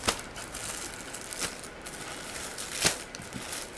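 Clear plastic packaging on folded bedsheet sets crinkling and rustling as the packs are lifted and flipped over, with a few sharp crackles, the loudest about three seconds in.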